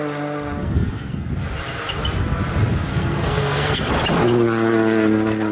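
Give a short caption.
Turbocharged four-cylinder rally cars at full throttle, several in turn: the engine note holds steady at high revs.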